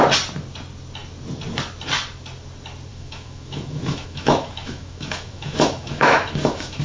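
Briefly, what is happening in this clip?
Kitchen knife slicing kiwi fruit on a thin plastic cutting board.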